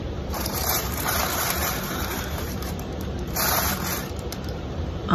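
Packaging rustling in three short spells as a gift box is unpacked by hand. A brief voice sound comes near the end.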